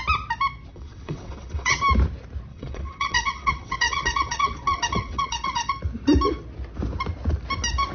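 A squeaky dog toy squeezed over and over: short, sharp squeaks of the same pitch in quick runs, the longest and fastest run from about three to six seconds in.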